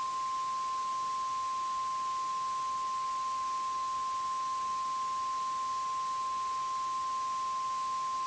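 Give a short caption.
Emergency Alert System two-tone attention signal.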